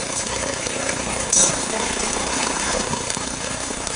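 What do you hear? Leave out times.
Scuba regulator breathing underwater.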